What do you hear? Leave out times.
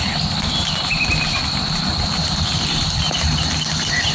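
Wild songbirds singing.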